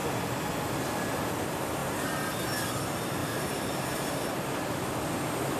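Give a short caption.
Steady, unbroken mechanical noise of woodworking machinery running in a large exhibition hall, with no separate cuts, starts or stops.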